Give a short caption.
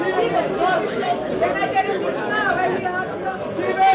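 Babble of many overlapping voices: press photographers calling out and chattering to the celebrities posing at a photo wall.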